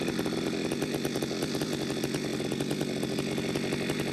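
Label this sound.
chainsaw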